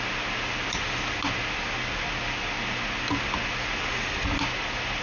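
A few sparse, quiet clicks from a computer mouse as the 3D view is moved, over a faint steady hum.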